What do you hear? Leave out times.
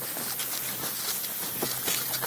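Nine-banded armadillo foraging.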